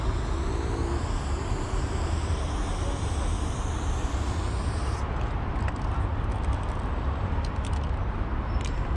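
Aerosol spray-paint can hissing in a long continuous spray for about the first five seconds, then stopping. A few light clicks follow, and a short hiss comes again near the end, all over a steady low rumble.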